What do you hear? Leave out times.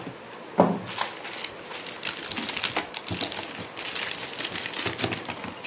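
Plastic packaging being crumpled and pulled off a new electric filter coffee maker, in stretches of crinkling.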